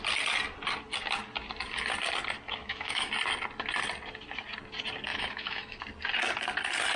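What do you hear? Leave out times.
Hands handling fishing lures in hard plastic blister packaging: irregular clicks, taps and crinkles of plastic.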